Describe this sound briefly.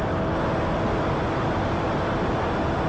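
Brushless motor (Emax 2207, 1900 kV) spinning a 7x6 folding prop, heard from a camera aboard the flying wing: a steady whine that shifts up and down in pitch in steps several times with throttle changes. A strong, even rush of wind noise runs underneath it.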